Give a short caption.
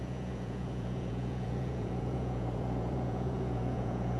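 Steady cabin drone of a turboprop airliner in flight.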